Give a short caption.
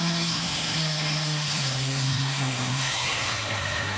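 Turbocharged diesel super farm pulling tractor revving hard.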